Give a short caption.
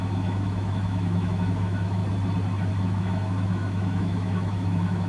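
Transparent-door display cooler's refrigeration unit running with a steady low hum and a fainter, wavering layer above it.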